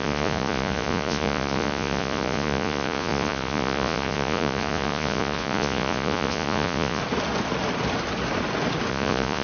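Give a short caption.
Steady, unbroken hiss of falling water.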